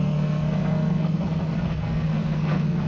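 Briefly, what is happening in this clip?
Sport motorcycle engine running steadily at cruising speed.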